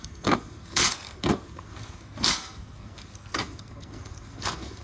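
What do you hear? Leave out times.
A drill team's rifle drill in unison.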